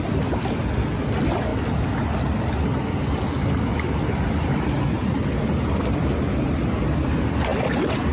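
Shallow creek water running over rocks as a person wades through it: a steady rush of water.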